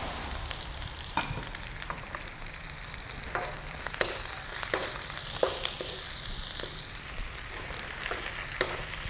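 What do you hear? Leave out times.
Potatoes, peppers and oyster mushrooms sizzling steadily in hot olive oil in a wok.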